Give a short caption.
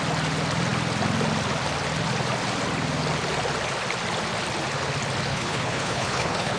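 A brief high bird call in otherwise quiet air.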